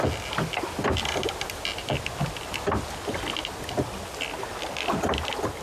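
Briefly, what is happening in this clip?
Water lapping and slapping irregularly against the hull of a small sailing boat, with scattered knocks, over a steady low wind rumble.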